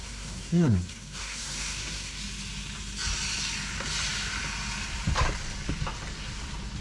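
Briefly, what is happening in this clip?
Spam sizzling as it fries in a pan, a steady hiss with scattered clicks and knocks.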